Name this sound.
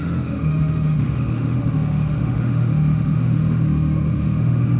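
motorcycle engine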